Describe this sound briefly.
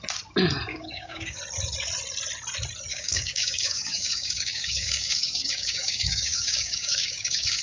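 Steady trickling and dripping of water, with a few sharp clicks.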